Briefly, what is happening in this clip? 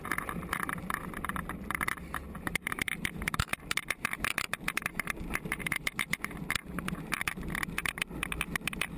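Gravity luge cart rolling downhill on a sealed track: a steady rumble and rattle of its wheels and frame on the asphalt.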